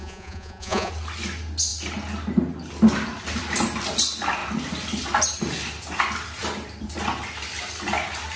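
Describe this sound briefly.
Water splashing and sloshing in a plastic baby tub as a baby monkey is dipped and washed by hand, in many short irregular splashes.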